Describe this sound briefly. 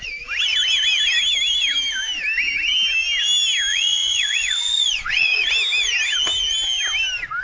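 A crowd whistling: many overlapping shrill whistles swooping up and down and warbling.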